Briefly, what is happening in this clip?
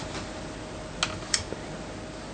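Light clicks and knocks from a toddler's plastic-tube jungle gym as she climbs on it.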